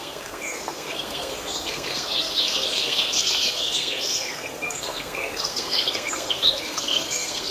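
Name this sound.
birds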